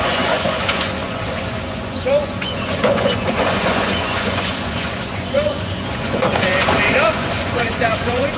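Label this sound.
rowing boat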